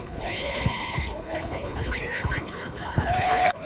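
Volleyball players shouting calls to each other during a rally, several voices, with a long held shout near the end. A few sharp hits are heard, typical of the ball being struck.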